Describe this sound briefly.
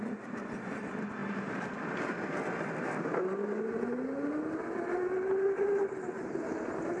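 Go-kart motor heard from on board during a lap.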